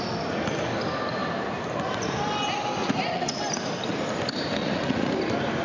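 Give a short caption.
Sound of a youth basketball game in a gym: a basketball bouncing on the hardwood court amid indistinct voices of players and spectators echoing in the large hall.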